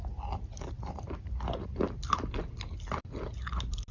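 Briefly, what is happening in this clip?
Close-miked biting and chewing of a bar of edible chalk coated in clay paste: dense, irregular crunches.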